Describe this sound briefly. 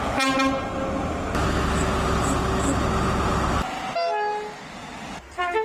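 Trains sounding their two-tone air horns over and over, each blast stepping between a higher and a lower note, with the rumble of the trains passing in between.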